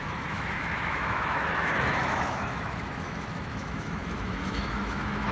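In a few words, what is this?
car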